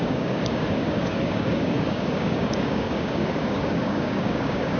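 Steady, even rush of ocean surf breaking offshore.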